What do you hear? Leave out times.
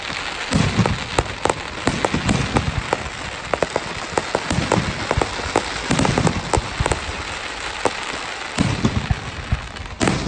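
Aerial fireworks shells bursting.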